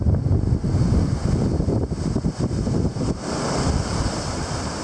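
Surf breaking against a rocky coast, with strong wind buffeting the microphone. About three seconds in, a louder, hissing surge of water sets in and holds.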